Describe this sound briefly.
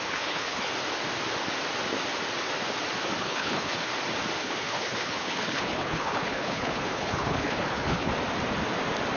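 Wood campfire burning.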